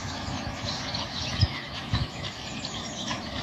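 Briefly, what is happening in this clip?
Songbirds chirping and singing over a steady outdoor hum.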